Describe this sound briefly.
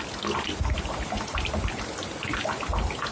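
Small rocky stream trickling and splashing over low cascades, heard as a faint patter of drip-like ticks.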